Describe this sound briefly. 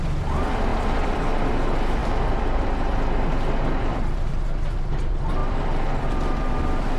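Motor cruiser's Volvo Penta engine running steadily under way, a low continuous drone.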